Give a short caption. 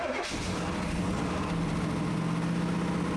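A 1991 Chevrolet Camaro's engine is started.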